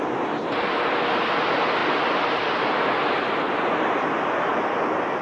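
Steady, loud rushing noise of a glass-bottle plant's forming line, where an individual-section bottle-forming machine runs with its compressed air and mechanisms.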